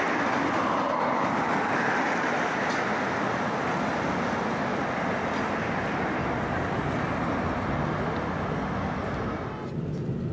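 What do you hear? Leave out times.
Traffic on a rain-wet street: tyres hiss on the wet road as vehicles pass, swelling several times.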